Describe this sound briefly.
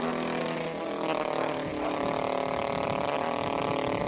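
Yak 54 aerobatic plane flying manoeuvres overhead, its engine and propeller droning with a pitch that keeps rising and falling as the power and attitude change.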